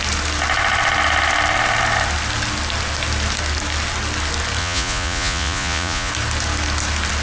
Utena, Lithuania, in the well
small omni microphones in the well. usual drone, rain drops and black woodpecker in the distance.